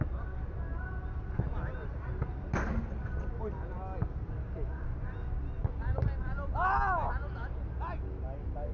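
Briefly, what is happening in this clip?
Footballs being kicked during shooting practice.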